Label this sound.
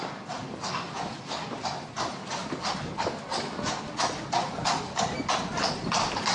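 horse hooves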